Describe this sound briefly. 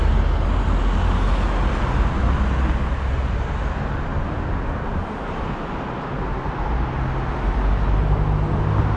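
City street traffic going by: a steady rumble and hiss of passing cars and other vehicles, swelling louder several times as vehicles pass close.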